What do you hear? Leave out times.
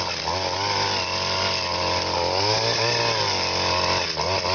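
Two-stroke brush cutter engine running at high speed while cutting grass and weeds, its pitch repeatedly dipping and rising as the cutting head meets the growth.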